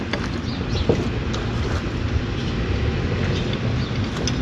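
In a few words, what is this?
timber impact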